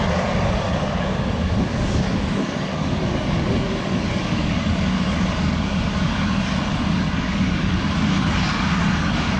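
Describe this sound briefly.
Airbus A350's Rolls-Royce Trent XWB turbofan engines running at low taxi power: a steady jet engine noise that holds level throughout.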